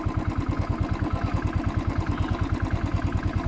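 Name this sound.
engine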